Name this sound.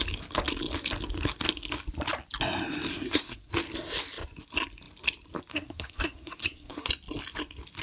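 chewing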